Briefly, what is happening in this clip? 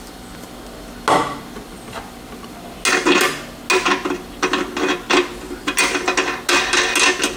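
Caps and fittings being handled and turned on an Andeman JS-301A smoke leak detector after its oil is drained.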